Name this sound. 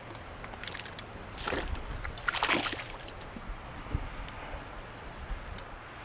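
water splashing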